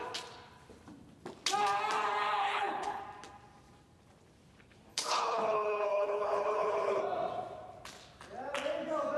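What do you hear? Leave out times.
Kendo players' kiai: four long, held yells.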